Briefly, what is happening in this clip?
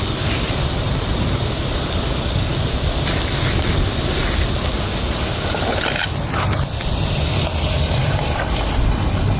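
A gas camping stove burning steadily under a pan.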